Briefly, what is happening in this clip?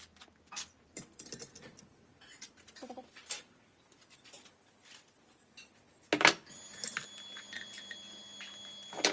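Scattered knocks and clicks of metal parts being handled and set down on a wooden workbench.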